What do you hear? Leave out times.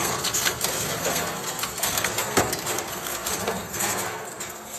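Industrial shredder crushing and tearing a rusty steel bicycle.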